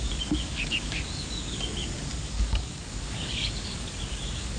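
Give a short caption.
Small birds chirping and twittering again and again over a steady low outdoor rumble.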